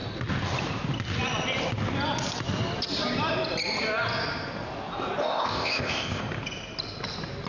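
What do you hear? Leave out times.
Basketball game in a sports hall: the ball bouncing and hitting the hardwood floor again and again among players' shouts and calls, which echo in the large room.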